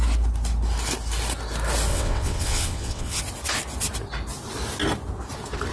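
Paper rustling and sliding as a handmade journal's pages and tags are handled and a page is turned, with two short soft taps in the second half, over a low steady hum.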